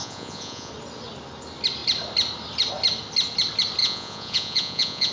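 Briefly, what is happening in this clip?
Birdsong: repeated runs of quick, sharp, high chirps, several notes to a run, with short pauses between runs.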